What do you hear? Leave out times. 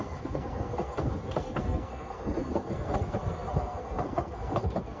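Narrow-gauge train running steadily: a continuous rumble with many rapid clicks and knocks from the wheels on the track.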